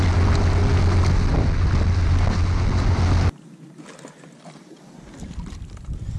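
Motorboat running fast: a loud rush of wake water and wind on the hull-mounted microphone over a low steady motor hum. It cuts off abruptly about three seconds in, leaving quiet wind and water with a few faint ticks.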